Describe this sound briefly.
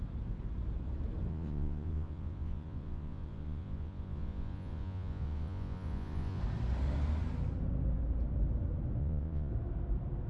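City street traffic: cars and other road vehicles passing at a wide intersection, with a steady low rumble.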